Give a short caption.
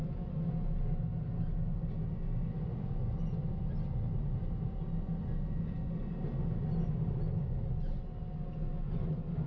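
Volvo L60H wheel loader's diesel engine running steadily under load while it pushes snow with a V-plow: a continuous low rumble with a faint steady whine above it.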